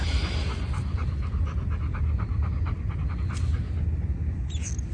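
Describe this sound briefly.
A Bernese mountain dog panting quickly and evenly close to the microphone, over a steady low rumble.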